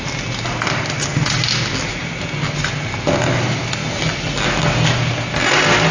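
A paper dollar bill being folded and creased by hand: scattered small crinkles and finger taps on the paper, with a longer, louder crinkle near the end. A faint low hum runs underneath.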